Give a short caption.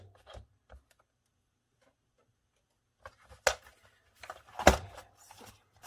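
A paper trimmer cuts through a sheet of patterned paper.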